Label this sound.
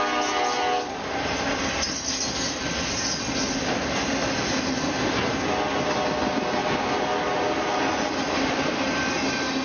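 train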